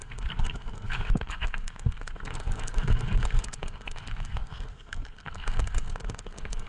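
Mountain bike clattering at speed down a rocky, root-strewn forest trail: a dense, irregular run of rattles and knocks from the bike, with heavy dull thumps as the wheels hit rocks and roots.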